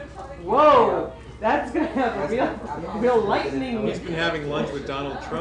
neoscenes: dinner with B&A